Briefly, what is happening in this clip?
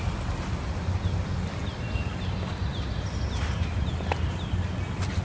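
Outdoor lawn ambience: a steady low rumble on the microphone.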